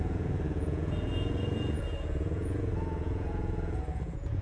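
Sport motorcycle engine running at low, steady revs in slow traffic, with no throttle blips.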